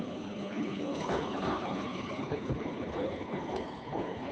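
R160 Siemens subway train pulling into the station and braking, its traction motors whining in a tone that slowly falls over a steady rumble of wheels on rail, with a few sharp clacks over rail joints.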